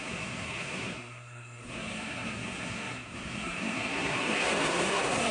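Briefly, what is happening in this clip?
A small engine running.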